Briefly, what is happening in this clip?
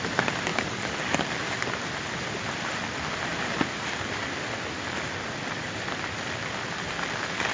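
Steady rain falling on a wet dirt road, an even hiss with scattered sharp ticks of individual drops.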